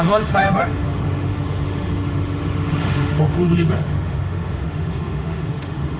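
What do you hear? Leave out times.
Steady low drone of a car's engine and tyres heard from inside the cabin while driving.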